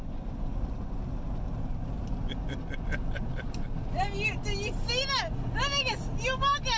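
Steady low road noise of a car driving on a highway, heard from inside the cabin. Voices join over it about halfway through.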